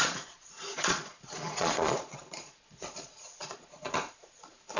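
Thin wooden panels of a tray holder knocking and clacking together and against the tabletop as they are fitted into each other's slots: a handful of sharp knocks, the loudest about two seconds in.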